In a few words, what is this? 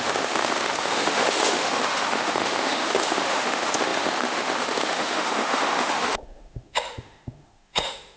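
rain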